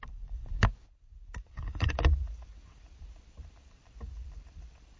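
Paddling a skin-on-frame wooden canoe on calm water: two sharp knocks in the first second, then a paddle stroke swishing through the water about two seconds in, followed by faint small ticks.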